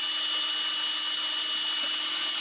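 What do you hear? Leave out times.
Metal lathe running with its chuck spinning while a tool cuts an aluminum spacer.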